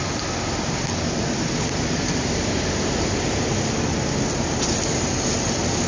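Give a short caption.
Steady low mechanical rumble with a hiss above it, at a truck-stop diesel fuel island while a semi's tanks are being filled.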